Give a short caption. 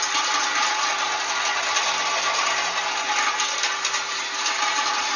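Drill running steadily, spinning a thin steel cable flail inside a 1968 Corvette frame cross member. The cable rattles and scrapes against the rust scale inside the frame rail.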